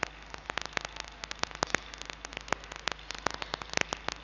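Electrical static crackling in irregular clicks, several a second, over a steady mains hum in the sound system.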